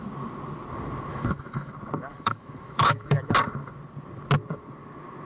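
Strong wind buffeting the microphone as a steady rumble, with several sharp, loud knocks in the middle, the loudest sounds here.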